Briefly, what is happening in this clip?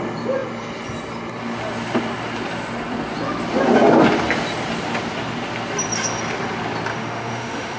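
Bobcat E19 mini excavator's diesel engine running steadily as its bucket pushes a steel road plate.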